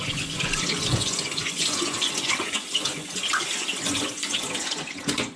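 Kitchen tap running into a stainless steel sink while hands wash something under the stream, with splashing and small clatters. A few sharp knocks come near the end.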